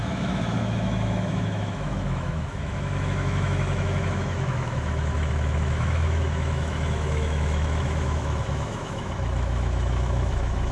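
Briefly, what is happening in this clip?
Small forklift's engine running.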